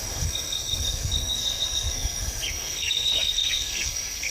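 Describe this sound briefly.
Forest ambience: birds calling and insects chirping.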